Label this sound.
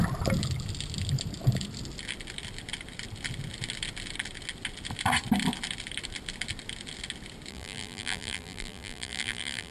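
underwater water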